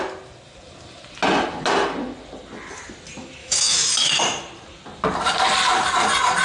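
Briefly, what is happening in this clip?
A metal spoon clinking and scraping in a small steel tadka pan of ghee and ground garam masala, in a few short clatters.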